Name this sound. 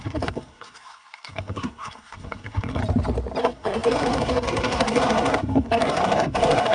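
power tool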